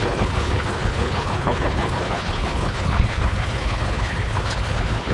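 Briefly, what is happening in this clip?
Steady rain falling, an even hiss over a low rumble with no distinct events.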